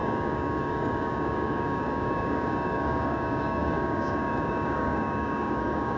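Inside the cabin of a jet airliner climbing after takeoff: the turbofan engines make a steady rush of noise with a steady whine of several high tones over it.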